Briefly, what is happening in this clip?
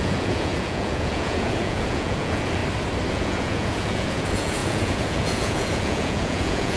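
Freight train cars rolling past, a steady rumble and clatter of steel wheels on rail.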